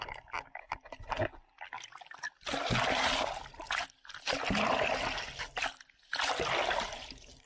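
Water splashing and sloshing around a small action camera as it moves in and out of the water surface, with three loud washes of noise about a second long each.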